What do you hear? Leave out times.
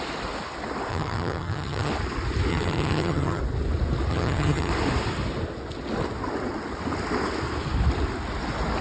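Small sea waves lapping and washing up onto a sandy beach.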